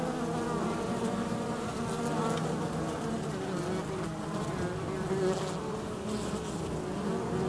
appelboom: bees under a pear tree - KODAMA document
Bees recorded under a pear tree, by Hitoshi Kojo, during the KODAMA residency - September 2009
france, 6 September 2009